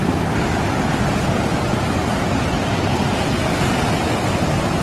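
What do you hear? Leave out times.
Ocean surf washing ashore in a steady rush, mixed with wind.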